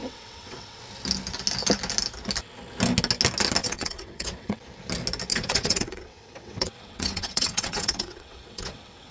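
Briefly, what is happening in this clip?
K'NEX ball machine running: a steady motor hum under scattered clicks of plastic balls and parts moving through the lifts and tracks.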